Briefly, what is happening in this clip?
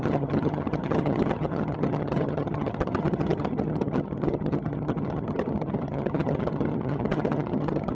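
Heavy wind buffeting the microphone: a loud, continuous rushing roar with rapid irregular flutters.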